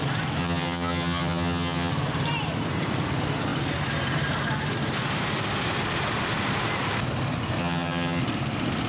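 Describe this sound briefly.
Outdoor ambience with birds chirping repeatedly in short rising calls.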